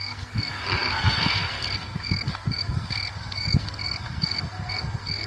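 Crickets chirping in a steady, even rhythm, about two and a half chirps a second: night ambience. A brief hiss comes about a second in.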